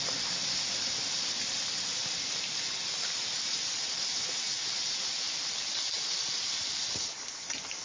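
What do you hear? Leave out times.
Chicken skins deep-frying in hot oil, with a steady sizzle.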